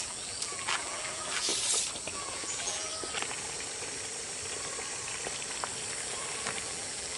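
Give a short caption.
Outdoor forest ambience: a steady high hiss with short, repeated calls from an animal.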